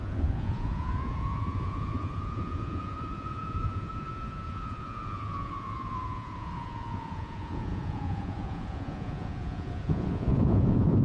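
Thunderstorm with steady rain and a siren wailing, its pitch rising slowly then falling away over several seconds. About ten seconds in, a loud low rumble of thunder rolls in and fades.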